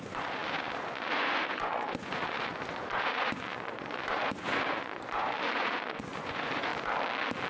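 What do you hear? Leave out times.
Aerial fireworks shells bursting in a steady barrage.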